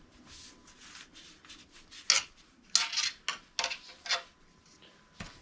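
A cloth rag rubbing along a fishing rod, then a quick run of small clicks and taps as the rod and gear are handled, and a soft knock near the end as a rod is laid down on the towel-covered bed.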